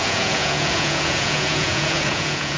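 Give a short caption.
Ground-firework wheel of a Maltese festa (ġigġifogu) spinning with its fountains of sparks burning, giving a loud, steady hiss.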